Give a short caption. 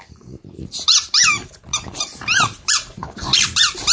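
Two French bulldogs play-fighting, with rapid runs of short high-pitched squeaks and yips and low growling.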